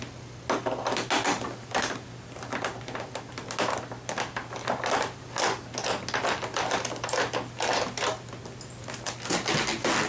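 Small screwdriver working a wing-mounting screw that will not thread in on a foam RC plane: irregular light metallic clicks and ticks of the tool and screw, with gaps between them. The screw is not lined up with the bolt it goes into.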